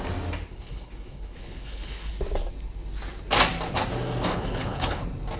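HP inkjet printer starting a print job: a loud clack about three and a half seconds in, then its motors whirring with a run of clicks as the sheet is drawn in.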